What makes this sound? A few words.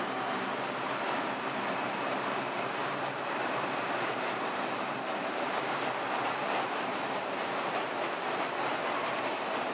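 subway train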